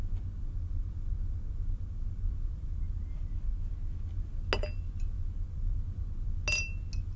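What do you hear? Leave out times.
Glassware clinking: crystal tumblers and a decanter being handled, with a few sharp clinks.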